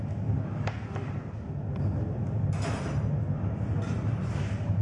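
Steel glassblowing pipe knocking and scraping on the arms of the glassblower's bench as it is set down and turned, a few sharp clanks over a steady low hum, typical of the glass furnace.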